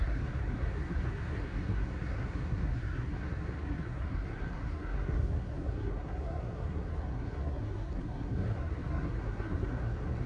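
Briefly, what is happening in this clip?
Steady road and engine noise of a car cruising on a highway, heard from inside the cabin: a continuous low rumble of tyres and engine without breaks.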